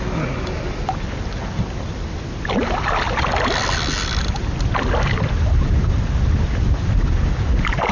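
A hooked fish splashing at the water's surface beside an inflatable boat as it is played toward the landing net: quiet at first, then a few splashes, the first about two and a half seconds in and more near the end.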